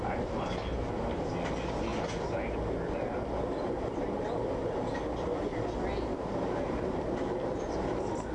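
Steady running rumble of an Amtrak Capitol Limited passenger car rolling along the rails, heard from inside the car, with faint scattered clicks from the wheels and track.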